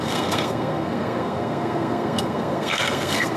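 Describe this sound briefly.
A few small clicks and clinks of metal parts or hand tools being handled, over a steady background hiss.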